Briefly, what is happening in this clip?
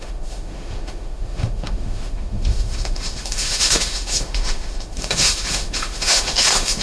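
Foil wrapper of a 2015 Panini Prizm baseball card pack being torn open and crinkled.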